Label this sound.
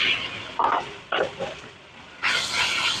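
frying meat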